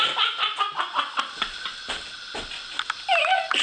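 A man laughing heartily in quick, rhythmic bursts of about five a second, then a short vocal sound near the end.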